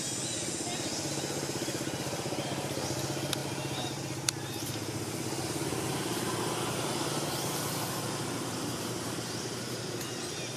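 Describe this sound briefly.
Steady low hum of a running engine.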